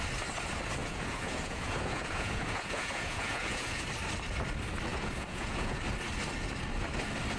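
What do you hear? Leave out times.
Pakistan Railways passenger coach running at speed, a steady loud rumble of wheels on the rails and rushing air heard from the open coach door.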